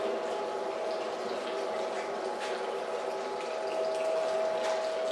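Stainless steel centrifugal spinner running, its perforated basket of potato strips spinning at speed: a steady motor hum with a constant whine over a rushing noise.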